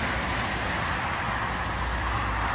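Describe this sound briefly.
Steady freeway traffic on wet pavement.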